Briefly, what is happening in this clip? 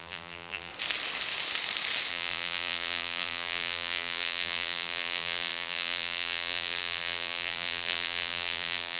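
Sirloin steak sizzling in a frying pan over a wood campfire.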